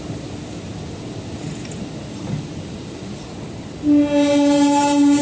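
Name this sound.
train horn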